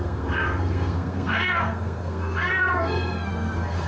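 Domestic cat meowing several times: short meows, then a longer one near the end that falls in pitch.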